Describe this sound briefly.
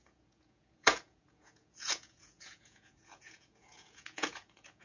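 Packaging being torn open and handled.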